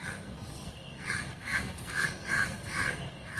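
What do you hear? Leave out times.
A crow cawing repeatedly.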